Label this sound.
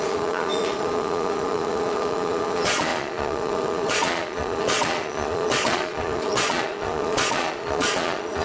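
hammer blows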